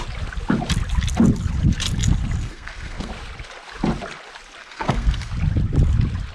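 Wind buffeting the microphone in gusts, with scattered sharp clicks and light knocks of handling as a crankbait hook is worked out of a bass's mouth. The wind drops away briefly a little past the middle.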